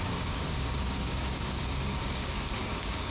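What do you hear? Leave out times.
Chicken and vegetables sizzling steadily in a hot wok over a gas burner, with a quarter cup of water added to the pan.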